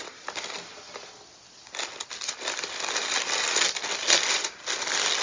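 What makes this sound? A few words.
paper wrapping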